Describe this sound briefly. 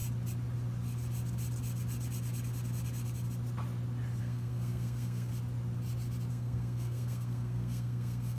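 Pencil lead scratching on paper in runs of quick short strokes with brief pauses, as the balusters and lines of a stair railing are sketched in. A steady low hum runs underneath.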